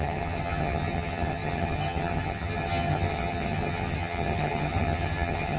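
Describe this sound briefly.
Buck 81 wood stove's blower fan running steadily, a constant hum with a low rumble.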